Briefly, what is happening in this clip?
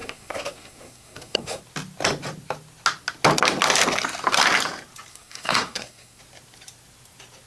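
Scissors cutting stiff clear plastic packaging, the sheet crackling and snapping as it is cut and handled.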